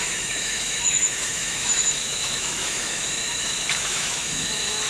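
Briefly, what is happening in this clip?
Tropical rainforest insects trilling steadily at a high pitch.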